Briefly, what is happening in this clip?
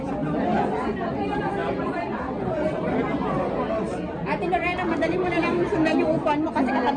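Many people chatting at once in a large hall, a steady murmur of overlapping voices with no single speaker standing out.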